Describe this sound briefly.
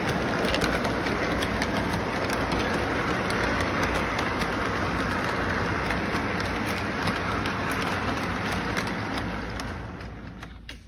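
Electric model train running on its track loop.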